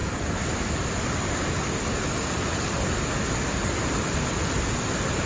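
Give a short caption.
A fast, shallow stream rushing over a flat rock bed: a steady rush of water, heard close up while wading through it.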